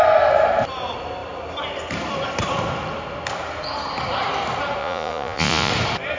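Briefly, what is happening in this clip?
Indoor volleyball rally in a reverberant gym: sharp slaps of the ball being struck, with players calling and shouting on and off.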